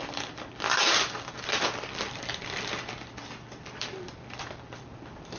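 Clear plastic packaging bag crinkling and being torn open, loudest in one sharp rip about half a second in, followed by lighter rustles and small clicks of handling.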